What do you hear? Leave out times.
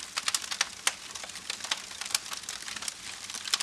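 Wood bonfire burning: a dense, continuous crackle with many sharp pops scattered throughout.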